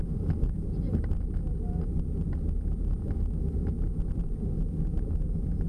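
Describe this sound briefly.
Van driving at road speed, heard from inside the cabin: a steady low rumble of engine and tyre noise.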